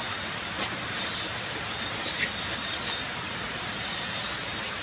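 Heavy rain falling steadily on stone and wet ground, a constant hiss with a few louder single drops or drips splashing now and then.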